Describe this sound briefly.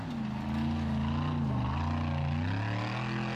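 Formula Offroad buggy's engine revving hard under load, its pitch rising and falling again and again as the wheels dig up a sandy hillside.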